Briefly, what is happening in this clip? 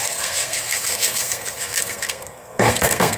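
Washed rice poured into a metal pot of boiling onion-browned water.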